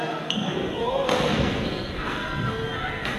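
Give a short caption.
Badminton rackets hitting a shuttlecock in a rally.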